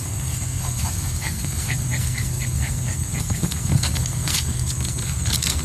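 Golden retriever puppies' paws scrabbling and clicking on a hard plastic sandbox lid, with a few sharp clicks in the second half. A short run of faint high chirps comes about one and a half seconds in.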